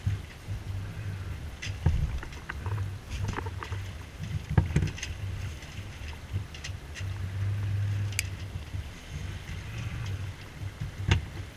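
A small sailboat under way under sail: a low, uneven rumble of water and wind against the hull and microphone, with scattered clicks and knocks from footsteps and gear on deck.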